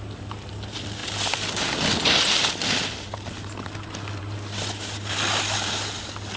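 Skis scraping and hissing over packed snow as a skier carves two turns close by: two swells of scraping noise, each about a second and a half long, the first the louder.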